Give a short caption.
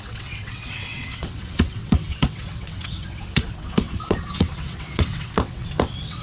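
Hand-held stone striking reddish rock on a flat stone anvil, crushing it to grit.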